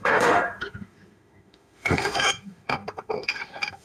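A hacksaw set down on the bench among metal files, a metallic clatter about half a second in. Then a ringing metal clink and a few short clicks as the bench vice and the aluminium block in it are handled.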